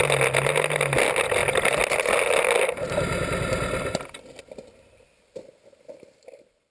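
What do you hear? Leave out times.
Suzuki V-Strom DL650's V-twin engine running and briefly revving as the bike tips over onto its side.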